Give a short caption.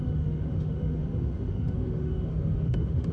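Jet airliner cabin noise while taxiing: a steady low rumble of the engines and rolling gear, with a steady hum over it and a few faint clicks.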